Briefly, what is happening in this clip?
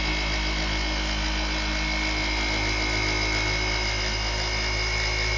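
FLEX cordless random orbital polisher running with a microfiber pad and polishing compound on a painted hood panel.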